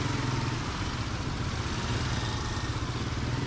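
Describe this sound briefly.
Motorcycle engine running at low speed in stop-and-go traffic, a steady low drone.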